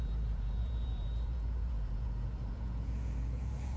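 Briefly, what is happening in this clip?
Cars driving slowly past in a procession, engine and road noise over a steady low rumble.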